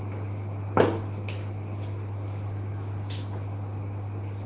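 A silicone spatula knocks once against a plastic mixing bowl about a second in, with a couple of faint taps later, while whipped cream is scraped down from the bowl's sides. Underneath runs a steady high-pitched whine and a low hum.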